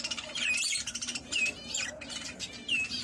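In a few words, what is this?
budgie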